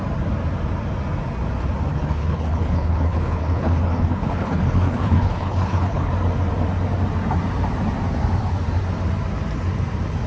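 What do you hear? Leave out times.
Street traffic: cars passing.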